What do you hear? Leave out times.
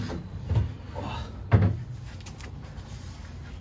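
Irregular knocks and thumps of wood being handled during work on a timber bunk bed.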